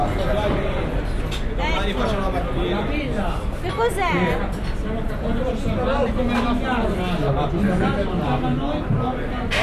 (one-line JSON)
{"title": "Genoa, Gran Ristoro", "date": "2001-03-01", "description": "very special food store in genova", "latitude": "44.41", "longitude": "8.93", "altitude": "20", "timezone": "Europe/Berlin"}